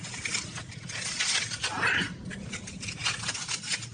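Close-up eating sounds from biting into and sucking meat out of giant crab legs: a run of crackly clicks and smacks, with a louder smack about two seconds in.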